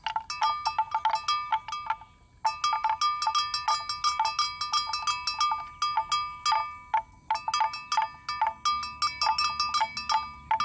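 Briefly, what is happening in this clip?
Metal bells worn by water buffalo clanking irregularly as the animals walk and graze, each clank ringing at the same pitch.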